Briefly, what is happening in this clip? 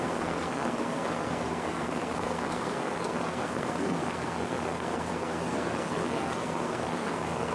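Steady heavy rain, an even hiss that does not let up, with a low steady electrical hum beneath it.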